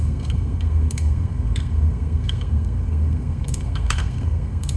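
Irregular clicking from working a computer: keystrokes and pointer clicks, about a dozen sharp taps with uneven gaps, over a steady low hum.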